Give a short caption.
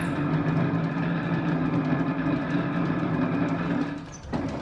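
1897 belt-driven metal planer running under line-shaft power: a steady mechanical drone with several held tones from its gearing.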